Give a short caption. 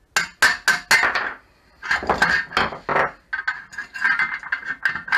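Tension arm and its bolt being worked off the steel frame of a Tacx Flux trainer: clusters of metal clicks and knocks over a ringing tone, coming in several bursts with short gaps between them.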